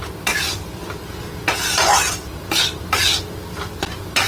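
A spatula scraping and stirring ghee-roasted wheat flour around a metal kadhai in quick, irregular strokes, about one or two a second, with the loudest scrape about two seconds in.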